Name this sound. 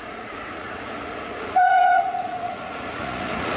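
train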